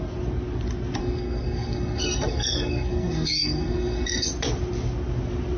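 Lovebirds giving several short, sharp squawking calls in the second half, along with one sharp click, over a steady low hum.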